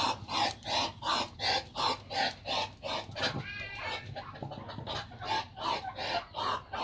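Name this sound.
duck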